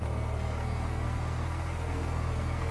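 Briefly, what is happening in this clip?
Eicher 485 tractor's three-cylinder diesel engine running as the tractor drives along, heard close up beside the hood and exhaust pipe.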